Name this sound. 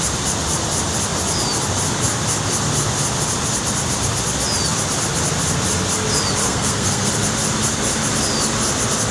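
insects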